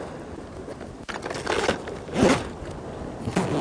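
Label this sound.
handling noise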